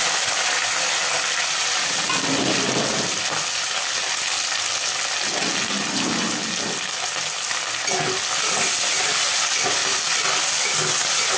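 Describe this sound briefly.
Chopped onions and green chillies sizzling in hot oil in an aluminium pot, stirred with a metal spoon that scrapes and knocks against the pot now and then.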